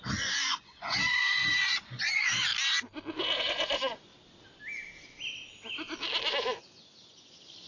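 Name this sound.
goat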